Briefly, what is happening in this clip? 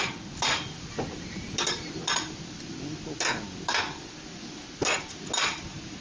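Alpine coaster sled rolling along its metal rail.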